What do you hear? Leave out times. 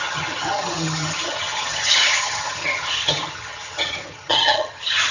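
A slotted metal spatula scrapes and clinks against a metal wok as sliced onion, ginger, garlic and chillies fry in oil with chili sauce stirred in. The sizzling swells and fades several times between sharp spatula clicks.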